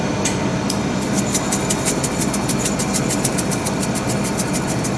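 Salt sprinkled by hand over pieces of ray wing in a stainless steel tray: from about a second in, a quick run of fine, sharp ticks, several a second, as the grains land. A steady low machine hum runs underneath.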